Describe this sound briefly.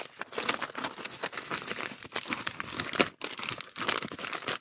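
Plastic packaging and bubble-wrap bags crinkling and rustling as they are handled and packed.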